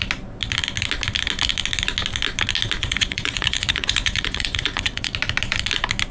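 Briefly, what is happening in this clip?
Fast, continuous typing on a Mesa TKL mechanical keyboard with a stainless steel plate, GMK keycaps and JWK Giant v4 switches lubed with Krytox 205g0.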